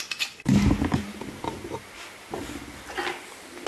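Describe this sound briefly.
Small plastic RC car body parts being handled and set down on a cutting mat: a few light clicks and taps.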